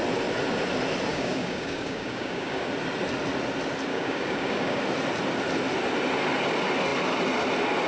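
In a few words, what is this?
steam train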